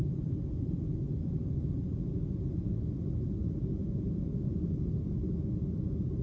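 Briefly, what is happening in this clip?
Steady low rumble of a Boeing 737's engines and airflow, heard from inside the passenger cabin as the jet climbs out after takeoff.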